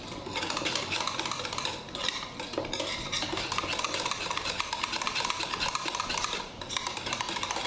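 Wire balloon whisk beating cream and powdered sugar in a flat dish: a fast run of wet scraping strokes with the wires clicking against the dish, broken by two brief pauses.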